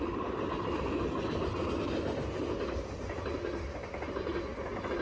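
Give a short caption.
Freight train cars rolling steadily past, with continuous wheel-on-rail noise and the clack of wheels over the track.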